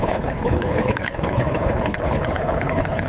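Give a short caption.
Go-kart engine running steadily under way.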